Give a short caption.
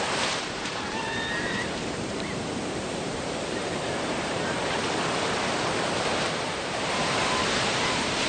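Heavy ocean surf from a stormy sea, waves about three metres high, breaking and foaming water rushing up the beach.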